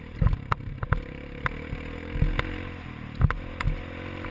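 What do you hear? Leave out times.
Motocross dirt bike engine revving up and down as it is ridden over a bumpy dirt track, heard close from the rider's camera, with frequent sharp knocks and rattles from the bumps.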